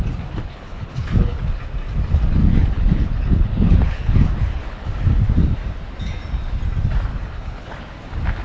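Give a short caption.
Wind buffeting the camera's microphone in gusts.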